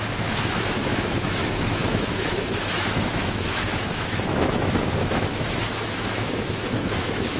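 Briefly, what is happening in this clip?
Steady wind buffeting the microphone aboard a Catalina 320 sailboat under sail, with choppy water rushing and slapping along the hull.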